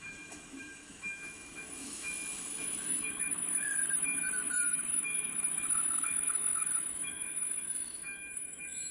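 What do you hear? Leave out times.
A ČD Class 814 Regionova diesel railcar runs over the level crossing.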